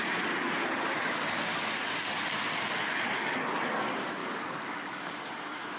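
Road traffic on a bridge: vehicles passing, the noise swelling and fading twice, over a steady hiss.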